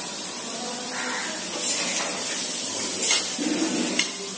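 Pakora batter frying in hot oil in a kadai: a steady sizzle, with a few short scrapes and taps of a metal spatula against the pan.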